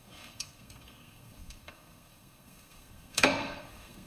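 Hand tools and clutch-cable parts being handled under a car: a few light clicks, then a sharp clack about three and a half seconds in and another near the end.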